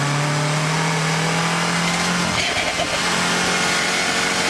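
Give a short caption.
2014 MINI Cooper S's turbocharged 2.0-litre four-cylinder engine on track, pulling hard, its pitch climbing and dropping again and again with throttle, gear changes and braking for corners, over steady road and wind noise.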